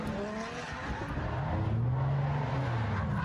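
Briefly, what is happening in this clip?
Drift cars sliding through a corner at full throttle: engines revving up and down again and again, with tyre squeal and the rush of spinning tyres.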